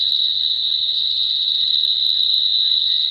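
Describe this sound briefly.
Night chorus of insects, a steady high-pitched trill.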